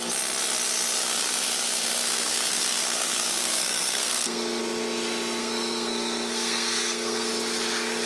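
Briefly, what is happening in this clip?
Pneumatic needle scaler running continuously against a rusty cast-iron engine block, chipping off scale and hanging rust.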